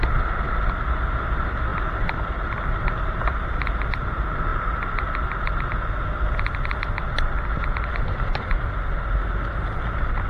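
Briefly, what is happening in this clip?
Electric scooter riding fast down a paved road: wind rumbling on the microphone over tyre noise, with a steady high whine throughout.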